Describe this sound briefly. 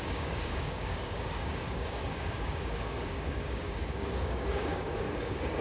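Hankyu Kobe Line electric train running between stations, heard from inside the car beside its closed doors: a steady rumble of wheels and running gear on the track.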